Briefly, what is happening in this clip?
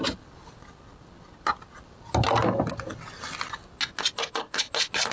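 Hands handling plastic toy kitchen food and utensils, pulling a plastic toy fish apart into halves. Rasping rubs and scrapes with scattered sharp clicks and taps of plastic come in short, irregular bursts with quiet gaps between.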